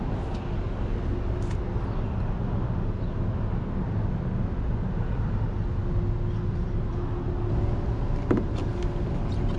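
Steady low rumble of a Hummer H3 idling, heard from inside the cab, with a few brief clicks and rustles late on.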